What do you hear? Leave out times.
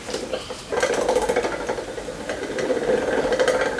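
Hand mixer's twin beaters churning thick spice cake batter in a glass bowl, an uneven mechanical rattle with many short clicks.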